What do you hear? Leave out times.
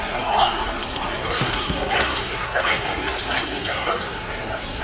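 Basketball dribbled and bouncing on a hardwood gym floor during live play, over the indistinct chatter of the crowd.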